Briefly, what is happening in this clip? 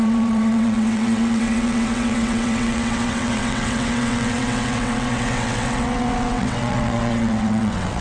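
1994 Lexus SC300's 2JZ inline-six engine running hard on track.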